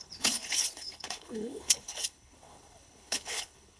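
Close handling noise from camp cooking gear at a small pocket stove: a few short rustling and scraping bursts and a sharp click a little before the middle.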